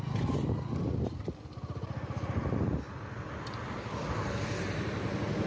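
Motorcycle engine running close up while riding along a rough dirt track, with rapid firing pulses. About three seconds in the sound cuts abruptly to a steadier, quieter engine drone.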